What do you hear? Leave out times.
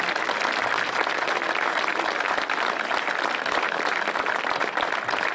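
An audience and people on stage applauding: dense, steady clapping from many hands.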